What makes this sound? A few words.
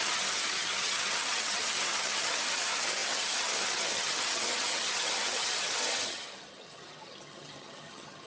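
flowing water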